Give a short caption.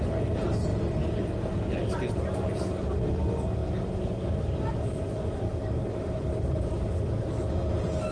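Inside a Singapore MRT East-West Line train carriage as it runs along the track: a steady low rumble of wheels and running gear, with short thin whining tones that come and go.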